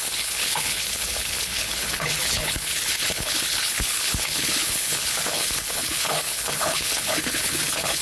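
Onion, garlic and ginger sizzling in hot oil in a metal wok, with a steady hiss, while a spatula stirs them and clicks and scrapes against the pan.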